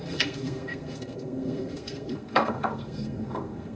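A bird cooing steadily in the background, with a few light clicks and knocks of hand tools against the engine.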